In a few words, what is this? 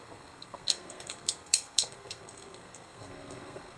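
keyboard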